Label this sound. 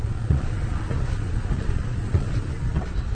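footsteps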